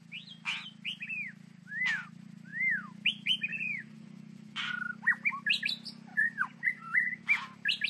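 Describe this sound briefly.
White-rumped shama calling.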